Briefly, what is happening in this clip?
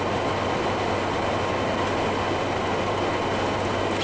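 Steady flight-deck noise of a Boeing 747-400 freighter in descent: an even rush of air with a steady low hum underneath and faint thin whines above, unchanging throughout.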